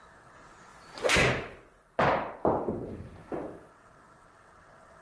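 A golf swing with a PXG 0311 seven iron: a swelling whoosh, then a sudden sharp strike about two seconds in, followed by two more fading knocks as the ball hits the simulator screen and drops. The strike is a well-struck shot.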